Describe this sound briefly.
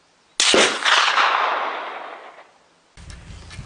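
A single rifle shot from an M1A National Match rifle in .308.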